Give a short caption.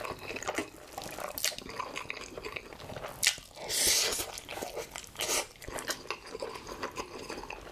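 Close-miked wet chewing and slurping of saucy Buldak carbonara instant noodles, a steady run of small wet mouth clicks.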